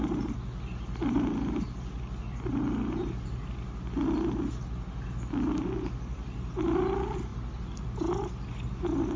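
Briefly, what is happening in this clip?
Domestic cat purring close up while being stroked.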